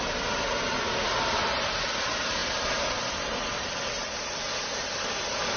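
Gas torch flame hissing steadily while it plays on the end of a steel bolt, heating it red hot.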